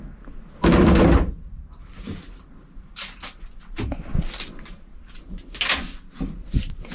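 Plastic buckets and equipment being shifted around in an enclosed cargo trailer: a loud hollow thump about half a second in, then scattered knocks and clatters.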